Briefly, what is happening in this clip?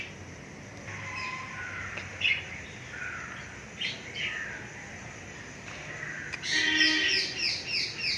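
Birds chirping and calling faintly.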